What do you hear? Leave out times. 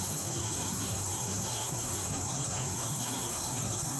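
Outdoor ambience: wind rumbling on the microphone under a steady high hiss, with many faint quick chirps scattered throughout.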